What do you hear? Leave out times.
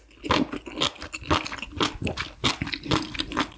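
Close-miked eating of spicy ramen noodles.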